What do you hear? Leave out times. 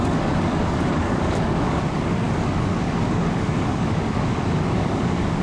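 Steady roar of a Boeing 777-300ER's cabin in cruise, the rush of airflow and engines, even and unchanging.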